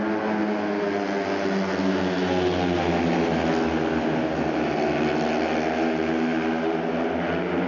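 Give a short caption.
Four speedway motorcycles racing, their 500cc single-cylinder methanol engines at high revs.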